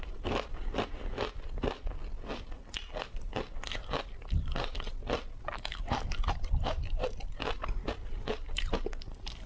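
Close-miked crunching and chewing of shaved ice coated in matcha and milk powder: a rapid run of crisp crunches, several a second, growing louder in the second half.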